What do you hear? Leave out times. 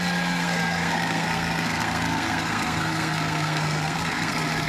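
Quad bike engine droning at a steady cruise under a haze of wind and road noise.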